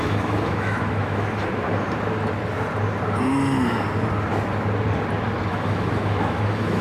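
A metal sewing machine needle plate being scraped with a flat abrasive tool to smooth a scratch in its needle slot, over a steady background hum like traffic. A short falling tone comes about three seconds in.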